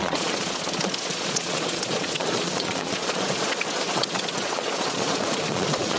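Hail and heavy rain falling: a dense, steady hiss of rain crowded with many sharp ticks from individual hailstones striking.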